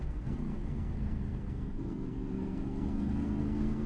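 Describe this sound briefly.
Motorcycle engine running while riding, its pitch rising as it pulls and dropping sharply a couple of times.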